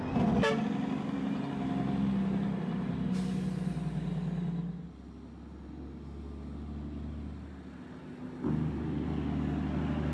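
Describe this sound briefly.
Loaded diesel dump trucks passing on the road one after another, engines running and tyres on the road.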